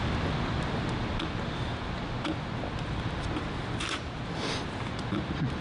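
Green-handled left-cut aviation tin snips cutting a sheet-metal patch panel: a few sharp snips of the jaws, spaced about a second apart, with fainter clicks between.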